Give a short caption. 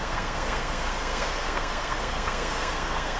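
Steady running noise of a Freightliner Cascadia semi truck.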